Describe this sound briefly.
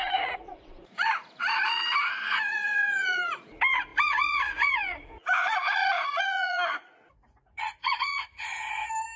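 Several different roosters crowing one after another, about ten crows in all, each a long pitched cock-a-doodle-doo that rises, holds and falls away. The crows are cut together with abrupt breaks between them.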